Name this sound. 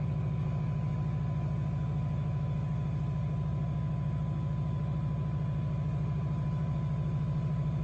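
diesel locomotive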